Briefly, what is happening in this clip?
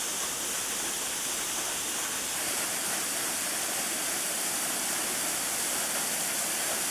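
Small waterfall pouring onto rocks.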